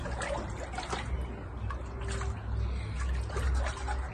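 Water sloshing and splashing lightly in a small round portable ice-bath tub as a person shifts about in it, with scattered short splashes, over a steady low rumble.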